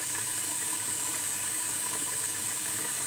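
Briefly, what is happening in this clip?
Steady, even hiss of background noise with a thin high whine over it, and no distinct knocks or clinks.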